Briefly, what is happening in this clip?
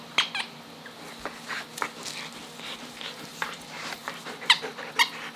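German Shepherd chewing squeaky dog toys: scattered short squeaks and chewing clicks.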